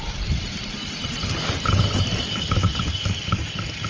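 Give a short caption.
Wind rumbling on the microphone and water around a fishing kayak.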